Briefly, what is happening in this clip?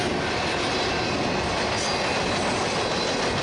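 BNSF double-stack intermodal freight train rolling past: a steady clatter of wheels on rail from the container cars, with faint thin high squeal tones from the wheels.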